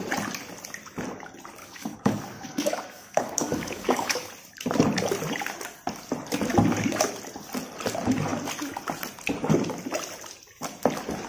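Thick wet mash of rice bran, wheat bran and rice porridge being stirred in a large bucket with a scoop: irregular sloshing, with sharp knocks of the scoop against the bucket.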